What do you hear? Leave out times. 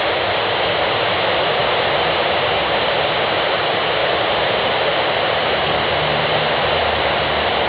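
Steady hiss of FM radio static from an amateur radio receiver tuned to the AO-91 (Fox-1B) satellite's downlink, with no voice coming through.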